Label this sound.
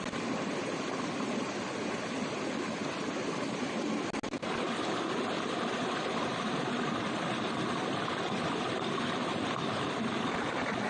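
stream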